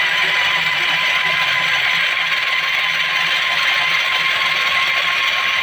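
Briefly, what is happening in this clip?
Heavy electric drill running steadily with a whine as it turns a tool inside a tractor engine's cylinder liner to polish the bore.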